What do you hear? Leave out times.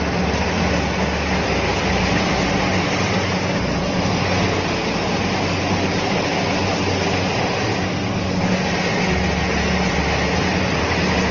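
Rice combine harvester running steadily as it cuts standing rice: engine and harvesting machinery together in a constant mechanical din, heard from the operator's seat.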